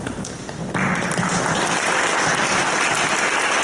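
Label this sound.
applause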